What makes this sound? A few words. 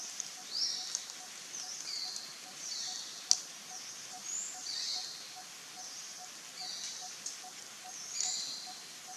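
bird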